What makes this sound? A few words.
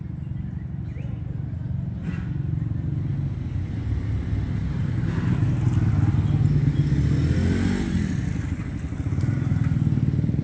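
motor vehicle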